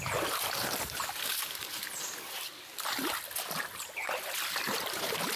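Footsteps and brushing through dry leaf litter, twigs and grassy undergrowth while walking down a slope, a run of irregular rustles and crackles.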